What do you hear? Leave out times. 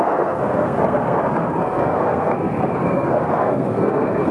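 Loud, continuous roar of storm wind and heavy sea aboard a sailboat, with a faint high whistle coming and going.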